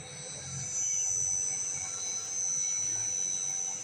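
Electric cold oil press running, with a steady high-pitched whine over a low rumble. It grows louder about a second in.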